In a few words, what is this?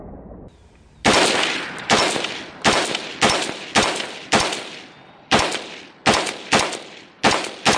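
rifle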